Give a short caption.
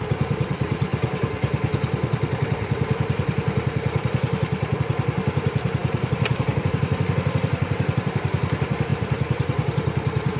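Engine of a small motorised outrigger fishing boat running steadily with a fast, even chug while the boat is under way.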